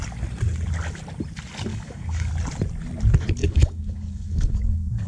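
Footsteps wading through the shallow water of a flooded rice paddy, with irregular splashing and sloshing. Low wind rumble on the microphone runs underneath.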